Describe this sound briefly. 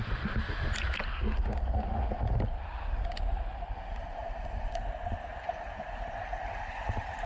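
Stream water heard through a GoPro's underwater housing: a muffled, rumbling flow with occasional sharp clicks and knocks.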